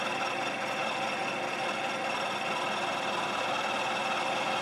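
Ajax milling machine running a 1-inch end mill that is being fed into the wall of a steel tube, cutting a notch. It makes a steady machining whine with several held pitches over a hiss of cutting noise.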